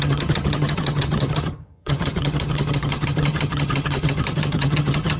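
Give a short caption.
1952 Royal Quiet De Luxe manual portable typewriter being typed on.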